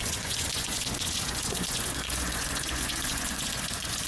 Er besteht aus zwei Hälften eines Findlings. Aus der oberen Hälfte tropft Wasser auf die untere. Dies soll an den mittelalterlichen Bergbau in der Region erinnern. Zusätzlich ein paar Busse, die am Platz vorbeifahren, eine Autotür, Vögel./
It consists of two halves of a boulder. Water dripping from the upper half to the lower. This is reminiscent of the medieval mining in the region. In addition, a few buses that past the square, a car door, birds.